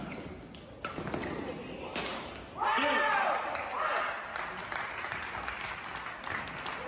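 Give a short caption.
Badminton doubles rally.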